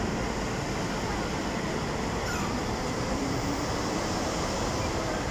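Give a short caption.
Steady road traffic noise.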